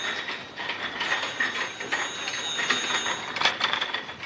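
Machinery running with a dense clatter and a steady high whine. The whine stops about three and a half seconds in, followed by a short run of clicks.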